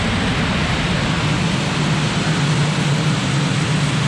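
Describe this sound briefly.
Freight train passing close by, hauled by an electric locomotive.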